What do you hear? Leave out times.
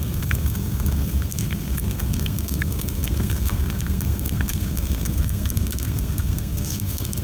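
Common brushtail possum chewing and biting a piece of food, a run of many faint, quick clicks and smacks over a steady low hum.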